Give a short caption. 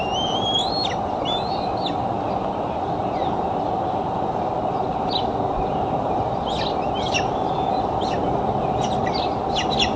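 Bald eagles calling at the nest.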